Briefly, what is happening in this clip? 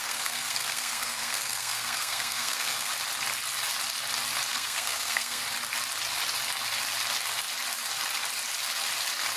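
Chicken strips and sliced bell peppers sizzling in a non-stick wok.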